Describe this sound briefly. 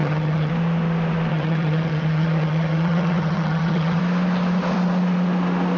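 Kawasaki SX-R 1500 stand-up jet ski's four-cylinder four-stroke engine running under way at a steady cruise, over the rush of water and wind.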